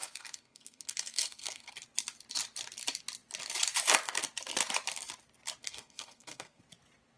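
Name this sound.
card pack wrapper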